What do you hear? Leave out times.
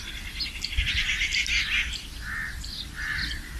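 Birds calling outdoors: scattered chirps and calls.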